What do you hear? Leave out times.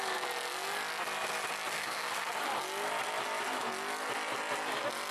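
1975 Ford F100 pickup's engine revving up and down repeatedly as its rear tyres spin and squeal in a smoky burnout slide.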